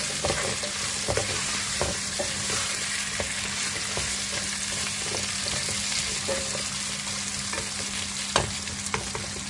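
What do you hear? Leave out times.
Diced potatoes and onions sizzling in hot oil in a metal pot.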